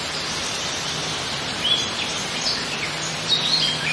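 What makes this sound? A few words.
bird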